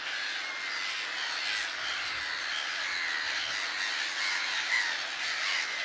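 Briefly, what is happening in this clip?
A large colony of grey-headed gulls calling, many birds at once in a dense, unbroken chorus of overlapping calls.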